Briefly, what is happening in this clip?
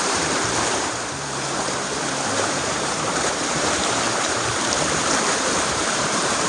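Potomac River current rushing over rocks in a steady wash of water noise, with a couple of short, sharp knocks.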